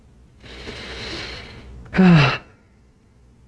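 A man sighing: a soft, breathy exhale lasting about a second, followed by a short, louder voiced sigh that falls in pitch.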